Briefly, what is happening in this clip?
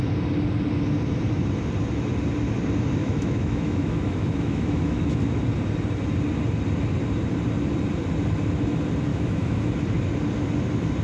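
Steady cabin noise of a jet airliner climbing after take-off: jet engine and rushing airflow heard through the fuselage, deep and even, with a faint steady whine.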